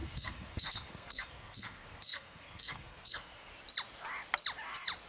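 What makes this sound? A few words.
bird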